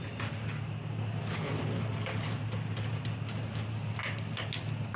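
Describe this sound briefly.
Cleaning noises: a hand brush and dustpan scraping and knocking on a concrete floor and a plastic bag rustling, with scattered sharp clicks.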